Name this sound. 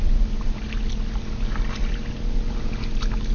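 kayak paddle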